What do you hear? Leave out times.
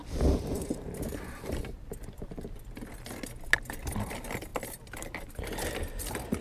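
Metal clip fish stringer jingling and clicking as a crappie is hooked onto one of its wire snaps.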